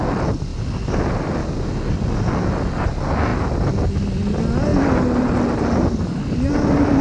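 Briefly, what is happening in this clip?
Wind buffeting the microphone on a moving motorcycle over the running note of a Suzuki Gixxer 155's single-cylinder engine.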